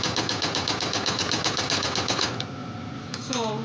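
Electric domestic sewing machine stitching a seam, a fast even clatter of about eight stitches a second. It stops about two and a half seconds in, as the stitching reaches its planned end point.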